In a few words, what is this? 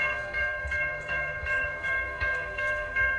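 crossing bell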